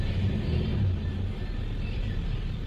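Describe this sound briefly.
A motor vehicle's engine runs, with road and traffic noise, as heard from a moving vehicle.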